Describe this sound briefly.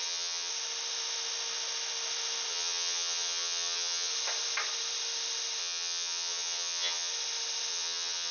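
Northridge belt grinder running with metal pressed against its abrasive belt: a loud, steady grinding hiss over a constant hum.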